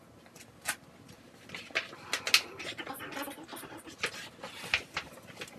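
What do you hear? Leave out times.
A large vinyl wall decal crackling and rustling as it is handled and pressed onto the wall by hand, in a run of sharp irregular crackles.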